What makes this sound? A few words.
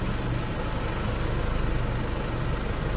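diesel engine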